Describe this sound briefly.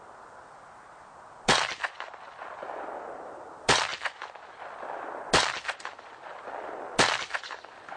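Ruger Mini-14 semi-automatic rifle in 5.56/.223 firing ten shots.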